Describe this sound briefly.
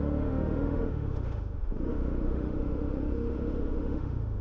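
Motorcycle engine running while riding, its pitch climbing as it accelerates and dropping sharply a few times at gear changes.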